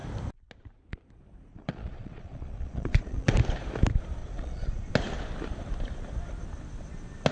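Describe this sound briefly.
Distant fireworks going off.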